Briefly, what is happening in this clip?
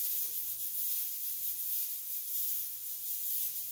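A spoon scraping and stirring mayonnaise into a salad in a stainless steel mixing bowl, a continuous soft scraping with many small ticks.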